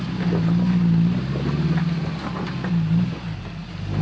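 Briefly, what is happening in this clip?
Off-road 4x4 engine working at low speed over rocks, with scattered clicks and knocks over a low steady drone.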